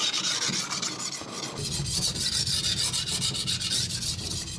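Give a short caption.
Steel kitchen-knife blade being sharpened by hand on a wet 400-grit whetstone: repeated rasping strokes of steel on stone.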